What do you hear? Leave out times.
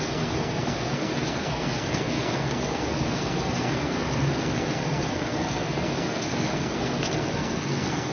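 Popcorn production line machinery running steadily, an even, dense mechanical din.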